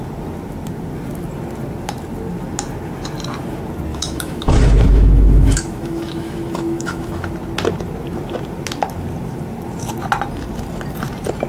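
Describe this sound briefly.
Close-up mouth sounds of biting and chewing edible painted fake fingernails: scattered crisp clicks and crunches.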